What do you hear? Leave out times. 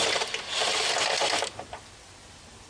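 Tool noise while two T40 Torx bolts are taken out of the winch mount.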